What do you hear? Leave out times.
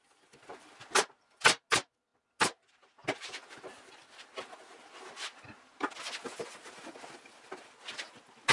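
Staple gun firing single staples through burlap into a wooden chair frame.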